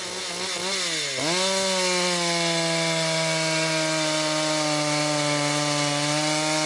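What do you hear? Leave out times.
Makita 6400 two-stroke chainsaw cutting through a log at high revs under load.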